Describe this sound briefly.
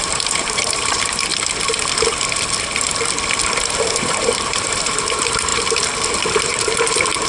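Underwater sound recorded from a camera under the sea: a steady rush of water with scattered sharp clicks.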